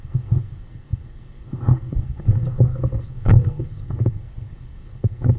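Handling noise from an air rifle fitted with a scope camera: scattered knocks and rubbing as the rifle is moved and aimed, with one sharp knock about three and a half seconds in.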